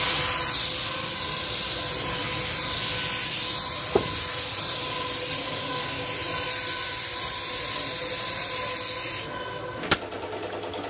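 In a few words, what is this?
spray gun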